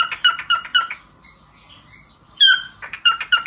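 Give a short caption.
Male cockatiel singing.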